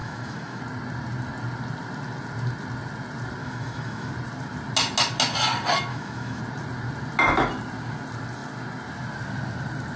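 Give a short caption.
Pot of vegetable soup bubbling steadily on high heat.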